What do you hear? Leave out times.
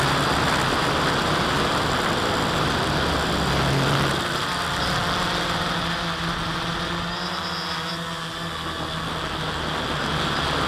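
Electric motors and propellers of a hobby quadcopter, heard from its onboard camera: a steady, loud hum under a rush of propeller wash.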